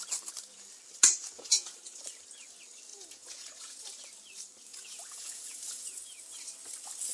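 Fish being washed by hand in a plastic basin of water: quiet water splashing and handling sounds, with two sharp knocks close together about a second in. Birds chirp faintly in the background.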